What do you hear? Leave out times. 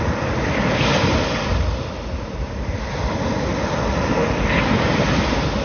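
Gulf of Mexico surf breaking and washing up the beach, with wind rumbling on the microphone.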